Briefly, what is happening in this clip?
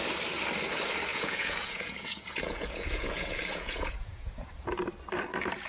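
Water poured from a plastic bucket onto dry particles and corn in another plastic bucket.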